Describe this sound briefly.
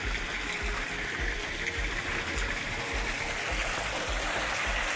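Small waterfall trickling and splashing down a rock face.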